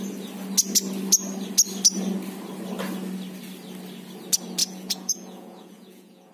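Caged king konin giving sharp, short chip calls in small clusters, about ten in all, over a steady low hum. The sound fades out near the end.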